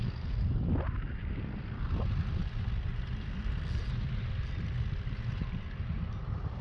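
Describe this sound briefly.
Wind buffeting the microphone in a steady low rumble.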